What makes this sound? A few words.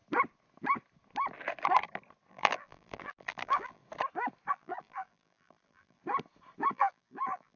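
dog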